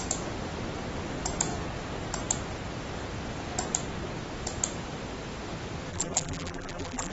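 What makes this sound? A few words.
computer mouse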